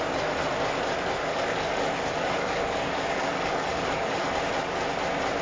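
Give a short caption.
Inboard marine diesel engine idling, a steady, unchanging mechanical running sound.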